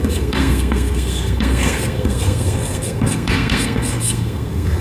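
Chalk writing on a chalkboard: light, irregular taps and scratches as the chalk forms letters.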